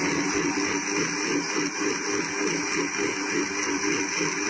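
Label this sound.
blender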